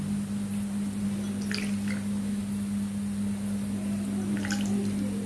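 Jelly cubes being set down by hand on a whipped-cream topping, heard as a few faint soft wet clicks about one and a half seconds in and again about four and a half seconds in. A steady low hum runs underneath.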